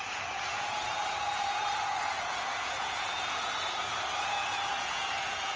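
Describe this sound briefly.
Steady background hiss with faint, indistinct voices in the distance.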